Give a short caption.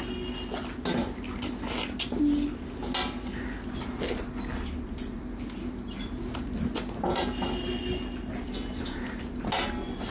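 Stainless steel plate clinking and scraping as rice and curry are gathered and eaten by hand, with a few sharp clinks.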